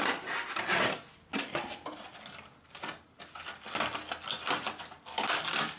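Cardboard packing inserts being worked loose and pulled out of a 3D printer's enclosure: irregular scraping and rustling of cardboard, in short strokes with brief gaps, loudest near the end.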